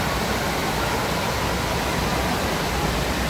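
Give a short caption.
Steady rushing of water in an indoor waterpark, the lazy river's current and water features making a constant wash of noise, with faint distant voices under it.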